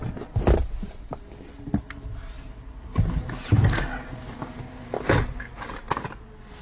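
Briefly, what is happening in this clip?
Handling noises as a person climbs into a car's driver's seat with shopping: rustling of bags and clothing with scattered light knocks and clicks.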